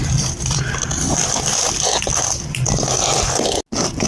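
Spatula stirring and scraping thick cake batter of flour, sugar, eggs and oil around a steel pot, with irregular wet clicks and scrapes. The sound cuts out for a moment near the end.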